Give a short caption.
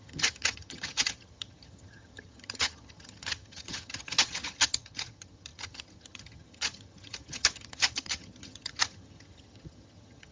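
Non-ridged Dayan Megaminx puzzle being turned fast by hand: irregular bursts of plastic clicking and clacking as its faces are twisted, in quick flurries with short pauses between.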